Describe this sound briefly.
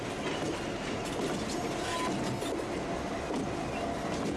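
Colebrookdale Railroad passenger train running, its wheels clattering and clicking over the rail joints.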